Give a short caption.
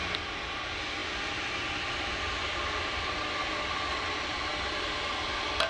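Steady hissing noise.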